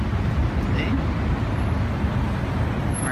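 Steady street traffic noise, a continuous low rumble of passing vehicles.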